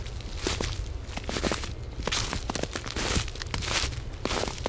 Walking on snow in woods Figuried
Recorded this on my Tascam Dr60D using my Rode NTG2 Shotgun mic. Just me walking through some snow we got yesterday